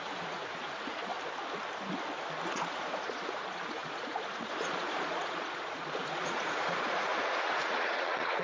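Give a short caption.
Shallow river running over a gravel and stone bed: a steady rushing babble.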